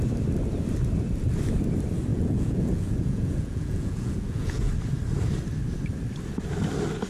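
Wind buffeting the microphone as a steady low rumble that eases near the end, with a couple of faint clicks.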